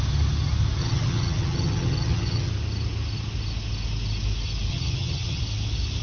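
Outdoor background: a steady low rumble, with a faint insect chirping in an even, repeating pulse high above it.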